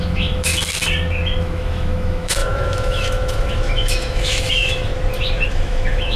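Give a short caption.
Small birds chirping on and off over a steady hum.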